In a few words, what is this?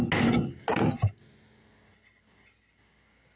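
hammer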